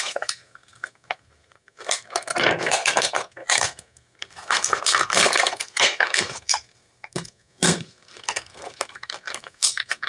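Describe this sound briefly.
Thin plastic packaging being crinkled and torn open by hand, with scissors snipping at the plastic.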